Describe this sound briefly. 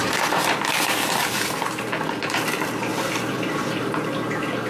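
Plastic sweetener pouch crinkling as it is opened, and a metal measuring spoon clicking and scraping as it scoops granulated sweetener.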